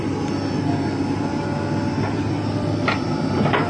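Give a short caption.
Diesel engines of a JCB 3DX backhoe loader and Mahindra tractors running steadily, with a scattering of sharp knocks as the loader bucket tips earth into a steel tractor trolley.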